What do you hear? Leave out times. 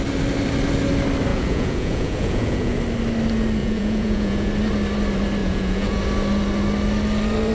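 Suzuki GSX-R600's inline-four engine running at road speed under a steady rush of wind noise.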